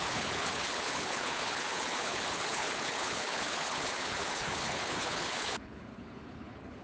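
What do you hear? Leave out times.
Steady rushing noise of a powerful waterfall.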